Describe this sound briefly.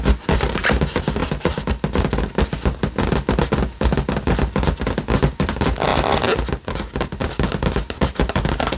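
Inflated balloon rubbed and handled right against the microphone: a dense run of squeaks, scrapes, rubbing and small knocks.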